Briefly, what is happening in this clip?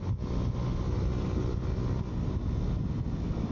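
Bajaj Pulsar NS125 single-cylinder engine running at riding speed through an aftermarket SC exhaust, with wind rushing over the microphone.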